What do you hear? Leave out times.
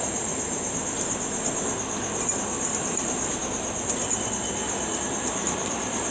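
Steady high-pitched chirring of insects.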